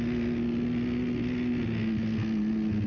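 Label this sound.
snowmobile engine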